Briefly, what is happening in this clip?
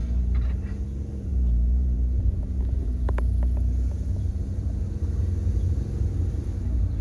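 A car driving, heard from inside the cabin: a steady low rumble of engine and tyres on the road.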